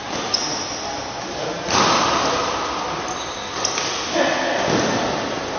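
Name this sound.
badminton racket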